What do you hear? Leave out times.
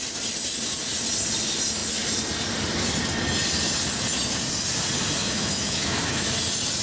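Freight train cars rolling past close by: a steady, loud rumble of steel wheels on rail, with a thin high wheel squeal over it.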